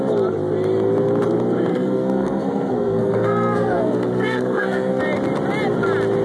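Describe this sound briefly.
Vehicle engine accelerating through the gears.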